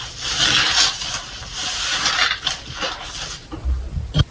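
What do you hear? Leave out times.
Soapy sponge being squeezed and kneaded in thick lather: soft wet squelching and the crackle of foam bubbles, swelling with each squeeze.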